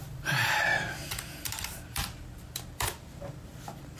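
Keystrokes on a computer keyboard: a string of sharp separate key clicks, likely the ticker ICCM being typed into a trading platform. A short breathy rush of noise comes about half a second in.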